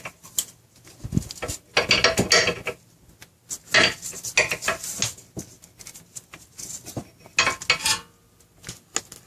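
Ratchet wrench clicking as the brake line bolt is undone from a rear brake caliper, with metal tools clinking. There are three spells of rapid clicking, about two, four and seven seconds in, with scattered ticks between.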